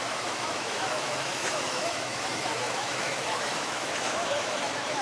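Busy street ambience: a steady hum of motor traffic with people's voices in the background.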